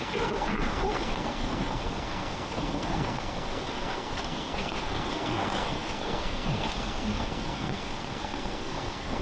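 Steady hissing outdoor noise, with faint voices in the first second and a few light knocks.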